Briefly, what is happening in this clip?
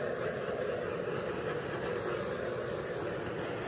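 Handheld torch lit with a click.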